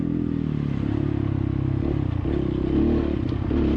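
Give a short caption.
Double-overhead-cam 300R motorcycle engine running under way on a modified open-loop fuel and spark tune, its revs rising and falling over and over as the throttle is opened and closed.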